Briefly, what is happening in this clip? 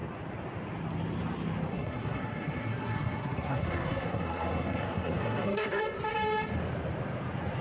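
Steady road traffic noise with a vehicle passing.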